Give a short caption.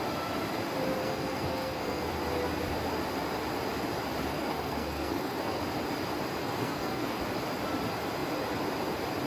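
Fast-flowing stream rushing over rocks in shallow rapids: a steady, loud wash of white water.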